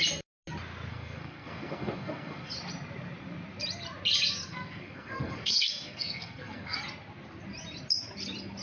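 Caged Fischer's lovebird giving short, sharp, high chirps at irregular intervals, a few louder than the rest: the rapid ticking 'ngetik' call that lovebird keepers show off.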